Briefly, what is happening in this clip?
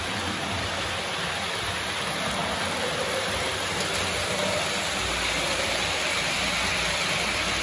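H0-scale model trains running on the layout's track.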